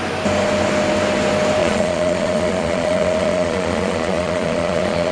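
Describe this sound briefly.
Steady cabin noise inside a moving Scania K230UB single-deck bus: an even drone with a steady hum from its Scania DC9 diesel engine, driveline and air-conditioning.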